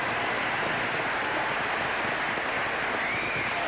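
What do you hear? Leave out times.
Large audience applauding steadily after a line of a speech.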